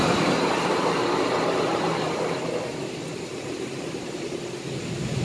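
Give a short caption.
Washworld Razor touchless car wash spraying water over the car, heard from inside the cabin as a steady rush over a low machine hum.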